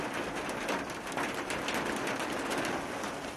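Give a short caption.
Heavy rain mixed with hail falling on a paved road: a steady downpour hiss, peppered with many sharp ticks of hailstones and drops striking.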